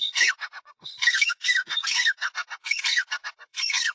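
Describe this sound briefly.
Grey francolin (teetar) calling.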